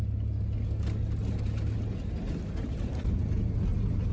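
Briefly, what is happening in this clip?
Vehicle engine and tyre rumble heard from inside the cab while driving, a steady low drone.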